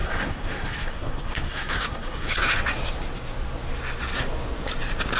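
Pages of a glossy paper booklet being turned by hand: a series of short, crisp paper rustles and flicks, one for each page.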